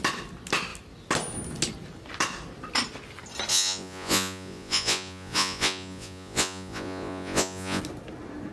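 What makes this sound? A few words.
forging hammer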